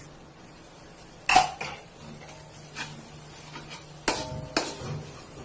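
A fork stirring a sardine filling in a metal wok, scraping the pan and clinking sharply against it a few times, the later clinks leaving a short metallic ring. A brief hiss of bread crumbs pouring into the pan comes at the very start.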